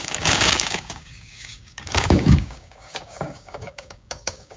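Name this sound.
plastic toy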